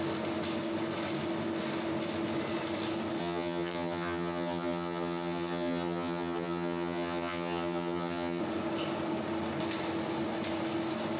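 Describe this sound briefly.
Fish steak and a piece of pork frying in a little oil in a nonstick pan on an induction hob: a steady sizzle with faint crackles, over a steady hum.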